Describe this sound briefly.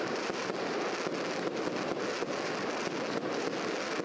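Fireworks display going off without pause: a dense, steady crackling of many small bursts from crackling glitter stars, loud and unbroken.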